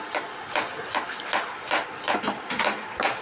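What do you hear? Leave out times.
Kitchen knife chopping onion on a cutting board.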